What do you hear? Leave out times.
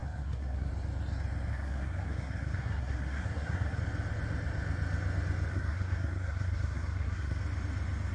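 Toy electric train running on its track.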